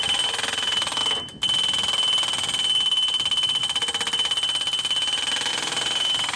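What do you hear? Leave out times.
Hydraulic post driver hammering rapidly and steadily, steel striking steel with a high ringing tone.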